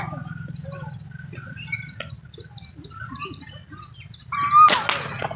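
A handmade slingshot fired once about four and a half seconds in: a short sharp crack as the rubber band is released, just after a brief high steady tone. Faint scattered bird chirps before it.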